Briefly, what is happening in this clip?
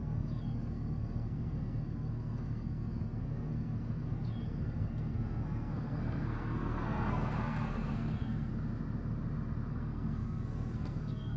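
A car drives past.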